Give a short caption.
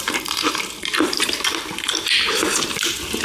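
People eating deep-fried chicken and battered squid.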